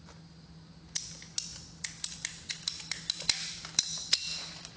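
PEX tubing cutter clicking about a dozen times in quick, uneven succession as it cuts the end off a PEX water line to leave a clean, square edge.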